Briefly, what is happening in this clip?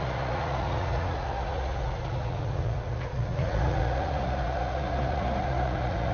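A 1979 Honda Prelude's 1.6-litre four-cylinder engine running as the car is driven slowly.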